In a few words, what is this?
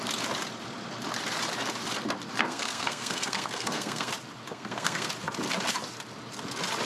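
semi trailer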